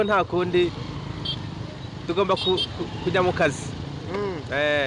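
A man talking in several short stretches over the steady low hum of a motorcycle engine running at idle close by.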